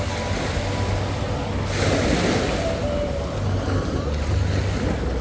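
Small waves washing onto a sandy beach, with a fuller wash of surf about two seconds in. Wind rumbles on the microphone.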